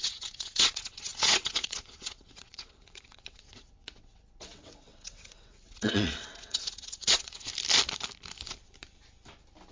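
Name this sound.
card pack wrapper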